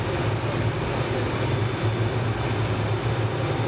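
MD 500-series police helicopter running on the ground before takeoff: the turbine engine runs steadily with a thin high whine, over the steady beat of the spinning main rotor.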